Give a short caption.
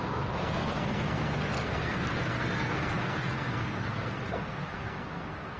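Creek water rushing and splashing close by at the surface.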